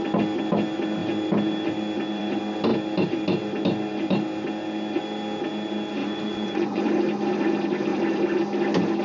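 Stepper motors of a home-built 3D printer running in steady humming tones as the print head moves. About ten sharp clicks come in the first half, and a busier buzzing stretch follows in the second half.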